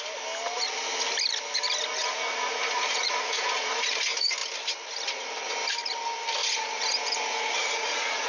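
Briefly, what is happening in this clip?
Forklift working at a flatbed trailer loaded with steel beams: a steady mechanical whine with scattered sharp metal clanks and short squeals.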